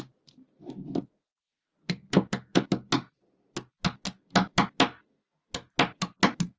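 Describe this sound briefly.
Small neodymium magnetic balls clicking sharply as they snap together, many clicks in quick runs, with softer scraping and rattling of the balls between them.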